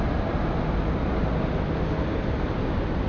Kálvin tér, Budapest, Hungary - (149) Kálvin tér metro station
Binaural recording of Kálvin tér metro station
recorded with Soundman OKM + Sony D100
sound posted by Katarzyna Trzeciak
Közép-Magyarország, Magyarország, 11 June, ~14:00